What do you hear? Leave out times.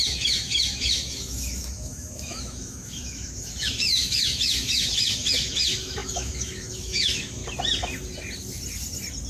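Chickens clucking now and then, with small birds chirping in quick high-pitched runs several times.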